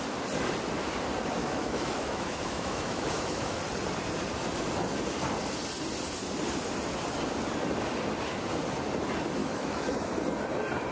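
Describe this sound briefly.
Freight train of autorack cars rolling past, a steady rumble and rattle of wheels on rail.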